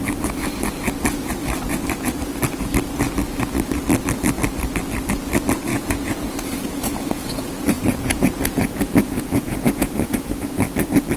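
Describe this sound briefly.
Bamboo ear pick scraping and scratching inside a wired earbud.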